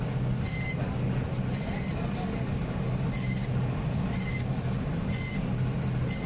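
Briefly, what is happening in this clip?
Electric bone-cutting band saw running steadily with a low motor hum as carp pieces are pushed through the blade and cut into steaks through the bone.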